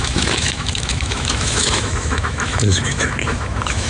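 Dog panting and sniffing right at the microphone, with scattered small clicks and crunches of movement on gravel.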